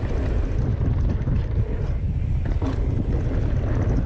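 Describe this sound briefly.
Wind buffeting the microphone of a camera riding on a mountain bike going down a dirt trail, with tyre noise on the dirt and scattered clicks and knocks from the bike over bumps.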